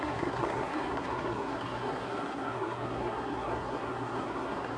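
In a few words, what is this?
milling machine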